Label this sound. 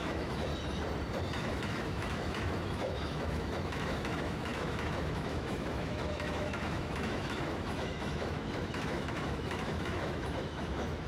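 subway train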